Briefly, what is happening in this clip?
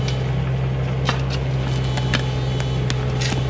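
Komatsu PC16 mini excavator's diesel engine running steadily while it digs, with a hand shovel scraping and clinking in gravel close by.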